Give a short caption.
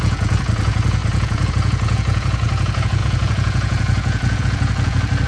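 Ducati Monster 821's L-twin engine running steadily.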